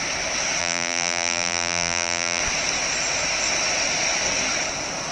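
Steady rushing hiss of a huge flock of common starlings' wingbeats, with no distinct calls, easing slightly about four and a half seconds in.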